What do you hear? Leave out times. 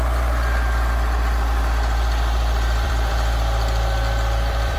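Wheel loader's diesel engine running loud and low while it digs into and turns a compost pile, its load and revs shifting several times.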